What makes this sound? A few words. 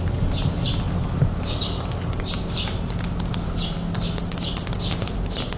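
bird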